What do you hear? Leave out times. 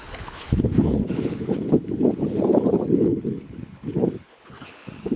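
Gusty wind rushing over the microphone, rising and falling, with its level changing abruptly several times.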